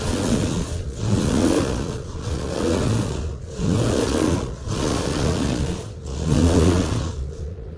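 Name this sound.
paint roller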